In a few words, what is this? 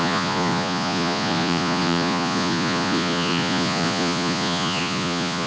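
ambient noise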